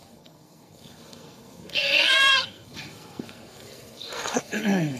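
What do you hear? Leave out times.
Goat kid bleating, about four calls with a wavering pitch. The first call is the longest and the loudest.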